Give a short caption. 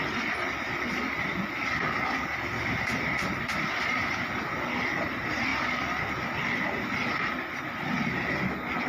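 A wooden paddle stirring thick kurma gravy in a large metal cooking pot over a steady rushing background noise, with a few sharp clicks as the paddle knocks against the pot.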